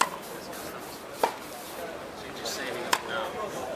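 Tennis ball struck by rackets in a baseline practice rally: three sharp pops about one and a half seconds apart.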